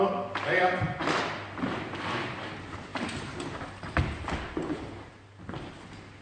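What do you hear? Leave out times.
Footsteps and stamps of fencers moving on a wooden hall floor during a longsword sparring bout.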